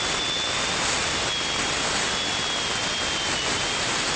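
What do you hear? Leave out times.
Electric drill running steadily as it grates dried coconut flesh: a high motor whine over a coarse grinding noise.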